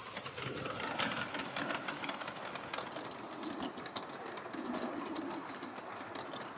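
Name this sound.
steam locomotive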